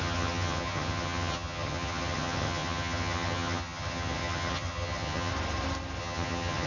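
GO Transit commuter train's diesel engine idling: a steady low rumble with a faint steady higher hum above it.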